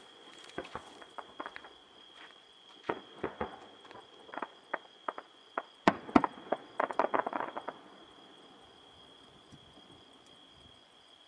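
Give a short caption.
Aerial fireworks bursting.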